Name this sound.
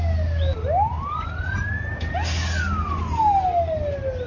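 siren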